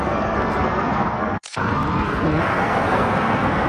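Steady street traffic noise, cut off for a moment about one and a half seconds in.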